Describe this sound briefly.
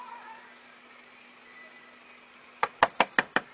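Rapid knocking on a car's side window in three quick runs of several raps each, to rouse occupants who are passed out inside.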